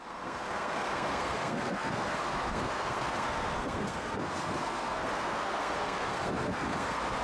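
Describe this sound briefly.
Steady outdoor rush of wind.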